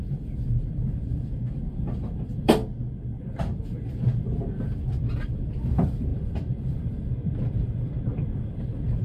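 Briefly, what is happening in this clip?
Steady low rumble of a passenger train carriage under way, with a few scattered knocks and clicks.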